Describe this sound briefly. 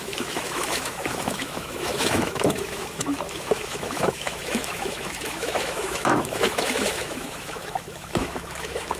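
Plastic duck decoys being tossed from a boat and splashing into shallow flooded water.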